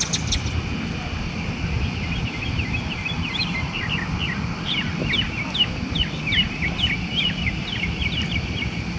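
Birds chirping in a quick run of short, falling notes that start about two seconds in and carry on to the end, over a steady low rumble. A brief rattle of high clicks comes right at the start.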